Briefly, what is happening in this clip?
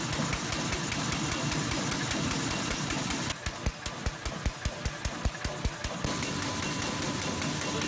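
V-bottom paper bag making machine running.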